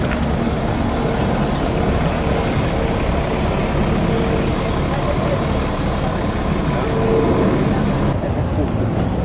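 City diesel bus engines running with steady street traffic noise: an articulated bus pulls away and a Volvo city bus drives in. A faint whine comes and goes and is strongest about seven seconds in.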